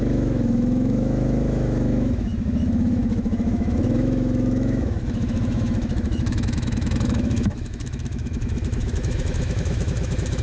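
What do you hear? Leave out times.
Kawasaki KFX 700 V-Force quad's V-twin engine running at low speed, its pitch rising and falling as the throttle is worked.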